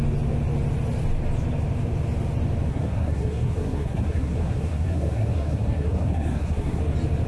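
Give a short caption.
Bus engine and road rumble heard from inside the cabin, as the bus pulls away from a stop and picks up speed.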